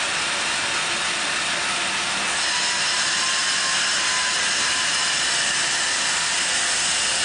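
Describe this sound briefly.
Sawmill machinery running, a loud steady noise from a horizontal bandsaw mill and its handling gear.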